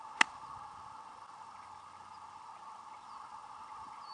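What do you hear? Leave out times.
Golf club striking the ball on a short approach shot.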